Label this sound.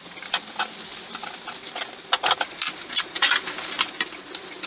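air tool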